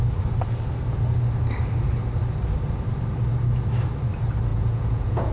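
Steady low rumbling hum of room background noise, with a couple of faint clicks, one about half a second in and one near the end.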